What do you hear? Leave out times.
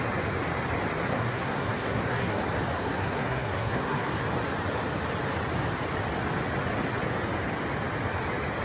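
Muddy flash flood torrent rushing past, a loud, steady wash of moving water.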